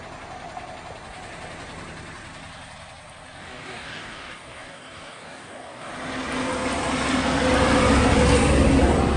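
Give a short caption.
Moving truck heard from its cab: engine rumble and road noise.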